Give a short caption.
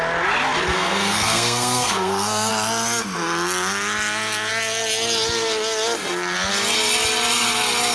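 Drift car's engine revving hard, its pitch climbing and dropping several times as the throttle is lifted and reapplied, with tyres squealing as the car slides sideways through the corner.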